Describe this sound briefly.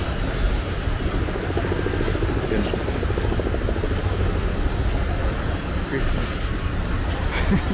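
Outdoor city ambience: a steady low rumble with faint voices of people nearby.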